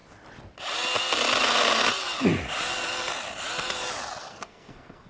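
Makita MUC101D 18V cordless handy chainsaw cutting a branch for nearly four seconds, starting about half a second in. Its motor whine drops sharply in pitch partway through as it slows in the wood under load.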